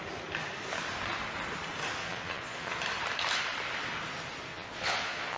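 Ice hockey play in a rink: skate blades scraping and carving the ice, with several sharp knocks and clacks of sticks and puck, the loudest scrapes about three and four and a half seconds in.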